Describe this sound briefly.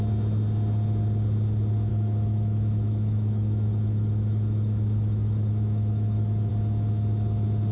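Airliner engines droning in the cabin on the landing approach: a loud, steady drone with a strong low hum that does not change.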